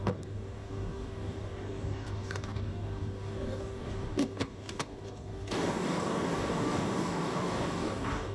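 Stainless commercial food processor switched on and running for about two and a half seconds, blending chickpeas and tahini for hummus, then cutting off suddenly. Before it, a few sharp clicks as the lid and bowl are handled, over a steady low hum.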